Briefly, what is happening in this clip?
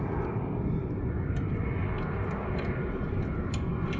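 A steady low background rumble, with a few light, irregular clicks of a hand tool working the sway bar end link nut.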